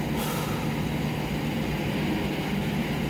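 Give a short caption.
Steady low engine rumble with a constant hum.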